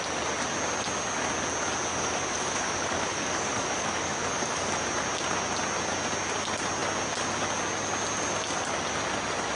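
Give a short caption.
Steady heavy rain: an even hiss of rainfall with scattered sharp taps of individual drops, over a steady high-pitched tone.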